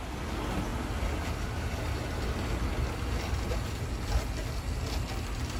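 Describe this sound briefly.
Bachmann HO scale PCC trolley rail bus running along the track: its small motor and gears whir steadily and the wheels rattle over the rails.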